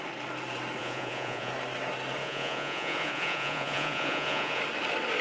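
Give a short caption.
Model railway train running past on the track.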